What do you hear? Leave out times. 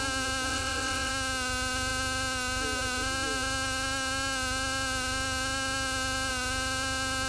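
A steady buzz at one fixed pitch with a row of even overtones, unchanging in level, heard through a light aircraft's intercom and radio audio feed.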